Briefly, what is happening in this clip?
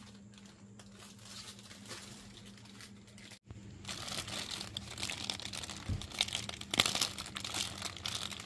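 Crinkling and rustling of something being handled.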